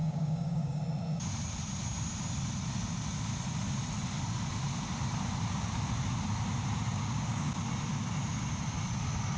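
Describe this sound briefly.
Small turbojet gas generator of a homemade turboshaft engine running into a turbine scroll, first with a steady low drone.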